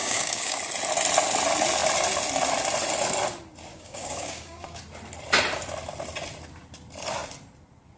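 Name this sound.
toy truck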